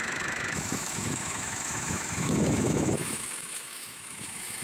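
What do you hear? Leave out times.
Massey Ferguson 385 tractor's four-cylinder diesel engine running steadily.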